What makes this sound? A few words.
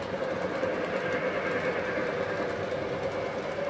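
model train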